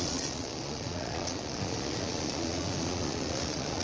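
Steady noise of large open gas burners turned up high under several karahi pans, with the mutton sizzling as it is stirred with metal ladles.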